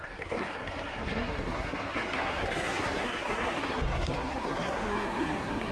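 Sea water washing at the shore with wind on the microphone, an even rushing noise with a louder low rumble about halfway through.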